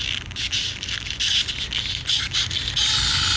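Wind-up toy helicopter: irregular clicking and scraping from the plastic toy and its clockwork as it is wound by hand. About two and a half seconds in, the wound mechanism takes over with a steady whirr as the rotor spins.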